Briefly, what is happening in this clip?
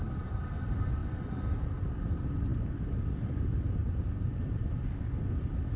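Wind rushing and buffeting on the microphone of a camera riding along on a moving bicycle, a steady low rumble.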